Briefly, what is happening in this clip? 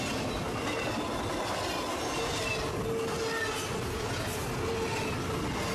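Double-stack intermodal container train passing at close range: a steady rumble of rolling wheels with repeated clacks over the rail joints and a thin steady whine.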